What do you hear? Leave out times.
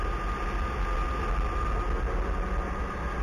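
Snowmobile engine running steadily at cruising speed, a constant engine whine over a low rumble, heard from a camera mounted on the sled.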